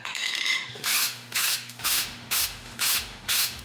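A few quick, light hammer taps on red-hot mild steel on the anvil. Then a wire brush scrubs scale off the glowing steel in rasping strokes, about two a second.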